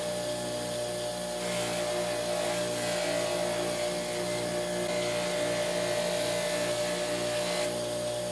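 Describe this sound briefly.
Old electric bench buffer motor running with a steady hum while a pocket-knife blade is held against its small spinning wheel.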